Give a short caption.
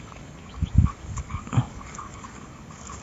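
A brief spoken syllable.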